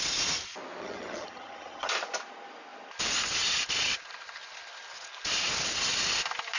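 Hand scrubbing of soapy car paint with a cloth and a brush: three separate rasping strokes, each about a second long, with a few light clicks between them.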